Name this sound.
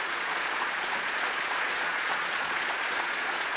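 applause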